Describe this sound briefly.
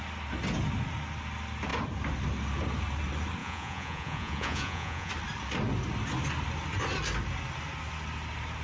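LiuGong 950E crawler excavator's diesel engine running.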